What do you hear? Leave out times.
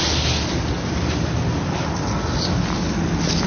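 Garden hose spray hissing and spattering onto grass and shrubs, over a steady low rumble.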